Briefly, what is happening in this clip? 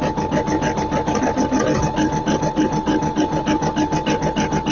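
Embroidery machine stitching: a steady motor whine under a fast, even train of needle strokes.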